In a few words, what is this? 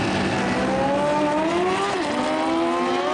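motorcycle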